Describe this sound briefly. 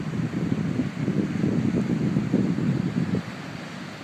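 Steady hiss of surf and wind on an open sandy seashore.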